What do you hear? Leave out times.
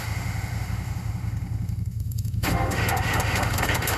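John Deere 510 tractor engine running just after a cold start, a steady low drone.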